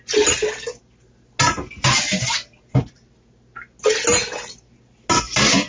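Fermenting apple cider vinegar being scooped with stainless steel measuring cups and poured into a glass jar. It comes in several short splashes and clinks of metal cups against a stainless bowl, with a sharp click about three seconds in.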